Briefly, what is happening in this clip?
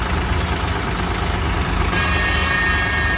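Swaraj tractors' diesel engines running steadily.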